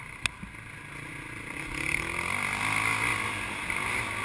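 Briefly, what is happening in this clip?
Racing ATV engine heard close, revving up and down as the throttle opens and closes over the trail, with wind and dirt noise.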